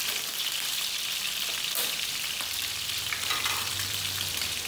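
Pork ribs sizzling as they fry in a frying pan, stirred with wooden chopsticks that click against the pan, with one sharp knock about two seconds in.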